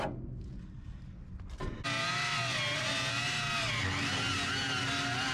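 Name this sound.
saw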